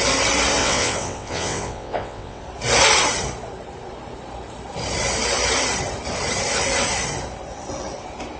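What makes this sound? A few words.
aerosol spray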